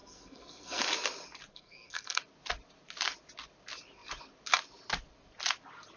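Hands pressing down and smoothing a closed cardstock card to set the glue inside. There is a longer papery rustle about a second in, then a string of short, crisp scuffs and crinkles of card and paper.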